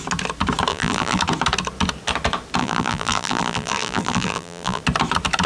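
Typing a sentence on a Cherry KC 200 MX mechanical keyboard with Cherry MX2A switches: a quick run of quiet key clicks, several a second, with a short pause about two-thirds of the way through.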